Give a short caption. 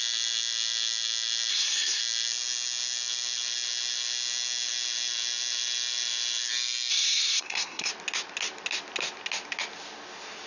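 Electric tattoo machine buzzing steadily as it inks the skin, its pitch shifting a few times.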